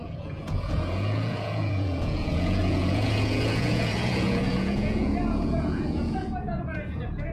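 A heavy road vehicle's engine pulling away from a toll booth, its low note rising slowly in pitch, with a loud hiss that swells and fades over several seconds. Men's voices come in near the end.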